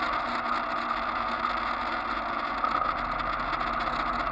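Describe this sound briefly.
Steady drone of a vehicle cruising along a road: engine running at an even speed under constant wind and road rush, with no sudden sounds.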